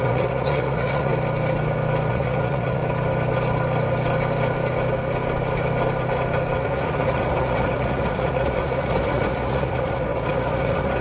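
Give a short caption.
Polaris RZR XP 1000 side-by-side's twin-cylinder engine running at a steady pace while cruising along a dirt road, with no change in revs.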